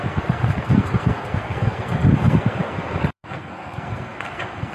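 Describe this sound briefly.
Steady whirring background noise.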